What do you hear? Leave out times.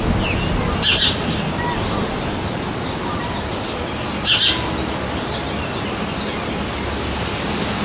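High, short bird chirps.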